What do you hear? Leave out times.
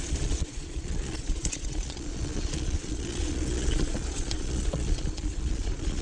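Mountain bike ridden fast along a dirt singletrack: a steady low rumble of wind on the microphone and tyres on dirt, with frequent small rattles and knocks from the bike over the bumps.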